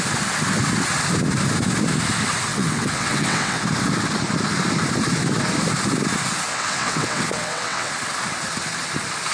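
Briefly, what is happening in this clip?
Wind buffeting the microphone of a camera carried by a moving skier, in irregular low gusts over a steady hiss of skis sliding on packed snow.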